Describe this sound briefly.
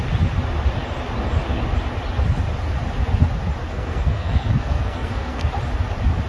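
Wind buffeting the microphone outdoors: an uneven, gusting low rumble over faint open-air background noise.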